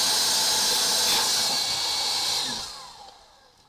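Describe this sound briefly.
A drill spinning a Flexshaft drain-cleaning cable inside a clogged kitchen sink drain pipe.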